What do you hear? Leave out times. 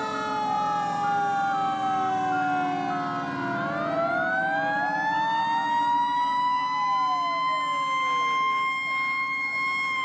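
Sirens of a procession of antique fire engines passing, several wailing at once.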